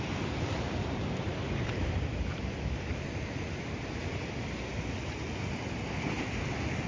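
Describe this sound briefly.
Heavy sea surf breaking against a rock breakwater, a steady rush of rough water with wind on the microphone.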